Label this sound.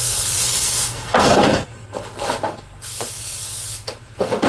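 aerosol spray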